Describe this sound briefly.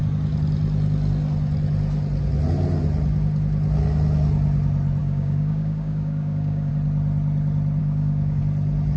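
Lamborghini Huracán's V10 engine idling with a steady low drone as the car creeps along at walking pace.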